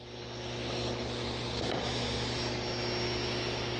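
SawStop table saw with a crosscut blade, running and cutting a board held in a miter gauge. The noise swells over the first second as the blade goes through the wood, then holds steady, with one brief sharp crack near two seconds in.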